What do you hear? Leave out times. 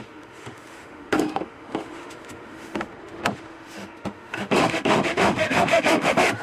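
Hacksaw with a new blade sawing through a hard plastic lid.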